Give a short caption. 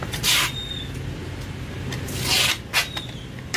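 Hand-held can opener with a toothed cutting wheel working around the rim of a tin can.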